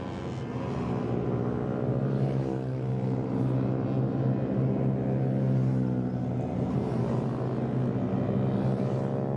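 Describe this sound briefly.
Several Honda Super Cub race bikes pass one after another, their small single-cylinder four-stroke engines running at high revs. The pitch rises and falls as each bike goes by.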